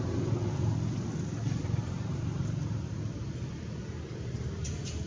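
Steady low rumbling background noise, with two faint clicks near the end.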